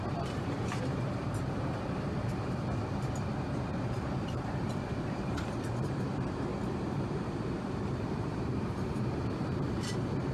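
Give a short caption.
Steady in-flight cabin noise of an Airbus A380: the even rush of airflow and engines heard from a seat inside the cabin, with a few faint clicks.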